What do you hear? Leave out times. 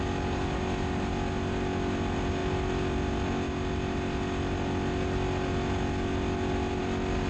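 Stock car's V8 engine running flat out at a steady pitch, heard from inside the cockpit.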